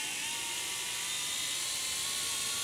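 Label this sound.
drone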